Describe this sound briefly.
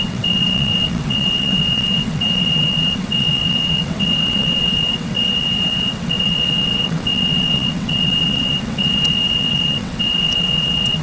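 Cricket singing.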